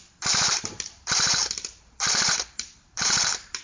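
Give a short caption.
D-Boys FN SCAR Heavy battery-powered airsoft electric gun firing.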